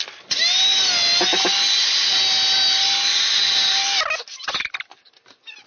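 A handheld electric power tool starts up, runs steadily with a whine for about three and a half seconds, then winds down and stops, followed by a few light clicks and knocks of tile being handled.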